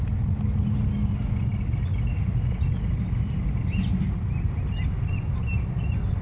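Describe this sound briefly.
Birds calling outdoors.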